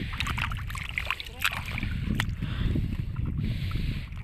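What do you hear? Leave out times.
Strong wind buffeting the microphone, a steady low rumble, with scattered short knocks and clicks through it.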